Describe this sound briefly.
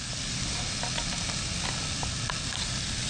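Sausages sizzling steadily in a frying pan on a camp cookstove.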